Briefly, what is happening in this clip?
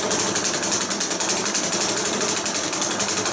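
A Robert W. Paul 'Century' 35mm film projector mechanism of 1900, with its three-slot intermittent wheel, hand-cranked with film running through it: a loud, rapid, even clatter that starts abruptly a moment in and keeps a steady pace.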